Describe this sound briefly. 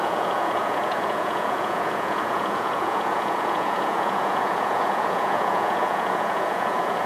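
Model train running on layout track, heard from a camera riding on the train: a steady rolling noise of small wheels on rail joined by motor hum.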